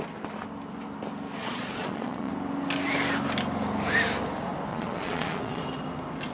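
Cloth fishing-rod sleeve rubbing and rustling as it is slid along the rod, with crinkling of the plastic wrapping on the rod tip. There are sharper scrapes throughout, and the loudest comes a little after halfway.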